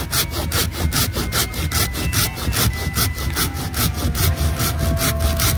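Hand pruning saw cutting through the trunk of a small grand fir in quick, even back-and-forth strokes, with the trunk nearly cut through and weakening.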